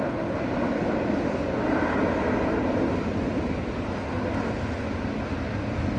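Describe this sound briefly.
DC-10 firefighting air tanker flying overhead.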